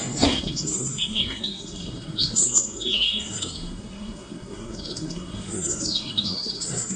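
Small songbirds singing and calling: a string of short, high, thin phrases and falling whistled notes, several birds overlapping, over a low background hum.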